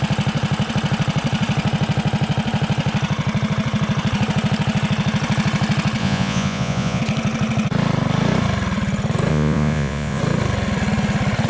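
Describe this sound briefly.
Small off-road bike's single-cylinder four-stroke engine running at a steady speed.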